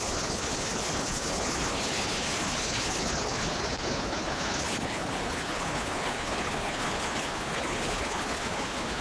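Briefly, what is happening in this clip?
Shallow stream water rushing steadily over its stony bed, a constant hiss and rush.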